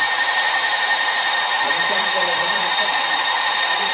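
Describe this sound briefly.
Small electric cooling fan running steadily.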